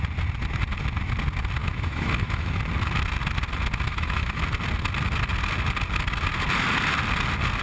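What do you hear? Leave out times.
Freefall wind rushing over a body-worn camera's microphone.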